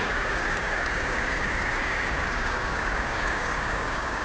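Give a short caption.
Steady hiss of rain.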